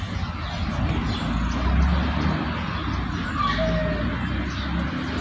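Outdoor background noise: a steady low rumble with a few faint, short bird chirps, a pair of them about three and a half seconds in.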